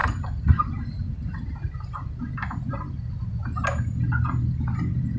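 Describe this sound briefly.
Light metallic clicks and ticks as the main screw, a threaded stud with a tommy bar, is turned loose by hand.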